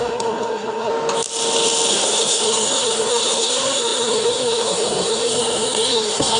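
TIG welding arc tacking a steel sprocket to its shaft. The arc strikes suddenly about a second in with a steady high hiss, holds for about four and a half seconds, and dies away near the end, over a steady low hum.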